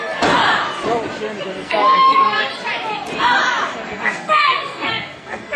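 Spectators shouting and calling out at a live wrestling match, several voices overlapping, with a single thud about half a second in.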